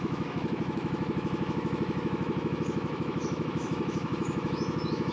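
A small engine running steadily at idle with an even, rapid beat.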